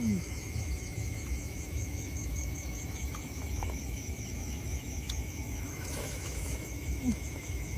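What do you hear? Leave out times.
Night insect chorus: crickets trilling steadily, with a few brief low falling hums and small faint clicks over it.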